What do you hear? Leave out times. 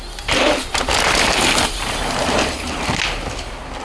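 Mountain bike tyres crunching and skidding over loose, dusty dirt.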